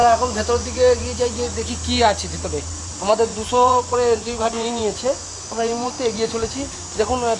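A man talking, over a steady high-pitched drone of insects that never lets up.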